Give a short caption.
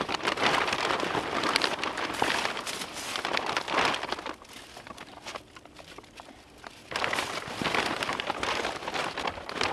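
Clear plastic greenhouse sheeting crinkling and rustling as someone pushes through it, in two bouts with a brief lull between.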